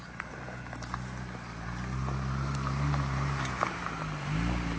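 Jeep Wrangler's engine running as it crawls up a rocky dirt trail and pulls alongside, growing louder, its note rising twice. Tyres crunch over loose stones, with scattered sharp clicks.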